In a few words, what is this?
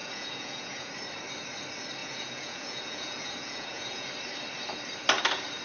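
coffee roaster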